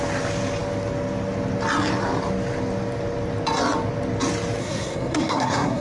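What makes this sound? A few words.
ladle stirring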